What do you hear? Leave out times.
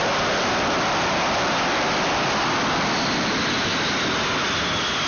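F/A-18 jet engines running.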